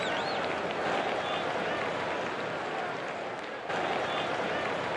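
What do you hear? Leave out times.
Stadium crowd applauding and cheering.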